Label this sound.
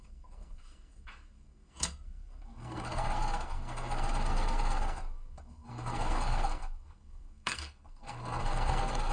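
sewing machine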